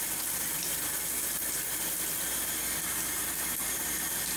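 Shower water running steadily, spraying down onto the floor of a bathtub.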